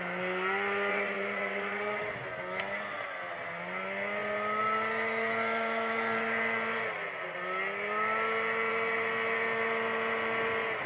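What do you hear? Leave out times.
Snowmobile engine running under way.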